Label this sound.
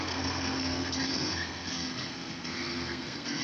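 insects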